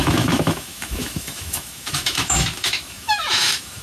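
Footsteps and clothing rustle as a person gets up and walks across a small room, with a flurry of small clicks at first. There is one sharp knock about two and a half seconds in, then a short creak near the end as a wooden wardrobe door is pulled open.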